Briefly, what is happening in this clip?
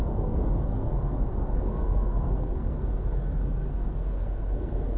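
Four Blue Angels F/A-18 Hornet jets flying in diamond formation, their twin-turbofan engines a steady, low, rushing rumble.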